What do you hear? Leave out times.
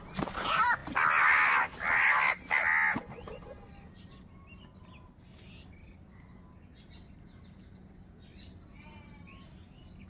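House crows calling off and on while feeding.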